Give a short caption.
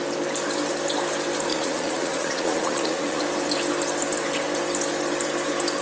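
Aquarium water pump or filter running steadily, a constant hum under trickling, splashing water with small drips.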